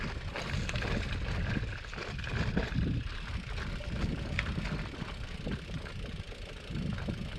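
Gravel bike rolling over a rough dirt trail: a low rumble from the tyres on the ground, with irregular rattles and knocks from the bike over the bumps.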